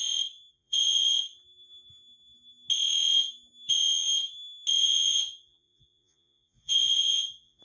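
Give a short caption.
EST Genesis weatherproof horn sounding a high-pitched fire alarm evacuation signal in the temporal-three pattern.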